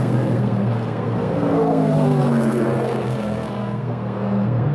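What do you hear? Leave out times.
Race car engines at high revs passing on the circuit, one car after another, their notes sliding up and down in pitch through gear changes as they go by. The sound is loud throughout.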